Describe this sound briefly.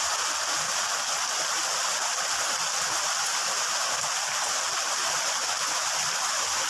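Heavy rain falling steadily on the leaves of a large tree and banana plants: a dense, even hiss with no breaks.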